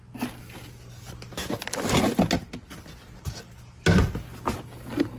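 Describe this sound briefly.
Hands scooping and spreading moist, soil-like substrate mix: soft scattered rustles and crumbles.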